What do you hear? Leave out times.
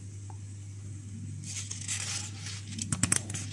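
Pages of a thin paper instruction booklet being turned and pressed flat by hand.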